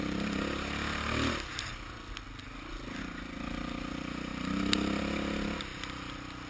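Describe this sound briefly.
Dirt bike engine heard from on board as it is ridden over a dirt trail, its pitch rising and falling with repeated bursts of throttle.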